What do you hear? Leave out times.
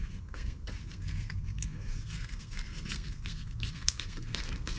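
Light clicks, scrapes and rattles of a Honda GCV160 carburetor and its linkage being twisted by hand to work a hardened fuel line off its fitting.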